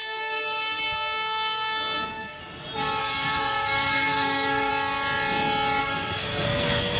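Train horn sounding in two long, steady blasts, each a chord of several notes; the first breaks off a little past one and a half seconds in, and the second, on a different, lower chord, runs from about two and a half seconds in to about six and a half.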